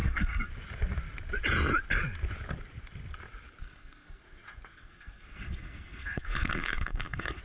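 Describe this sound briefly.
Handling noise from an action camera being picked up and moved about: uneven rubbing and bumping.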